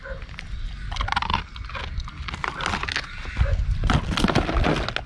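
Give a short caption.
Animals eating, with irregular crunching and clicking.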